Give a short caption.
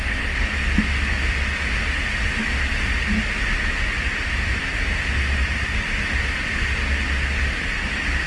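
A cruise ship underway at sea, heard from its stern: a steady, gusting low rumble of wind on the microphone and ship noise.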